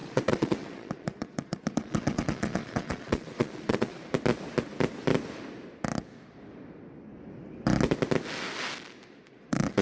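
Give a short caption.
A 227-shot 500-gram fireworks cake firing.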